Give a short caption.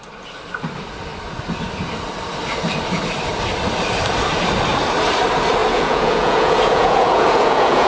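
Electric train running over the viaduct, its wheels clattering on the rail joints.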